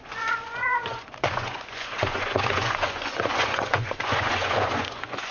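A cat meows once, a wavering call about a second long, near the start. Then comes louder rustling and clatter as a folding foam sleeping pad is pulled from a backpack and handled.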